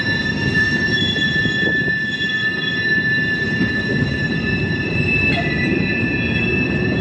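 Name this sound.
freight train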